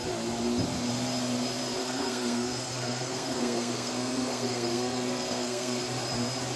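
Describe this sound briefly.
A small motor running steadily, its pitch wavering and dipping now and then.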